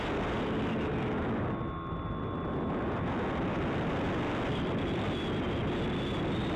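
Loud, steady wind rush buffeting the onboard camera microphone of an EasyStar II RC model plane in flight. The electric motor's steady tone is no longer heard, so the plane is gliding. A faint thin whine comes and goes, dipping briefly about one and a half seconds in.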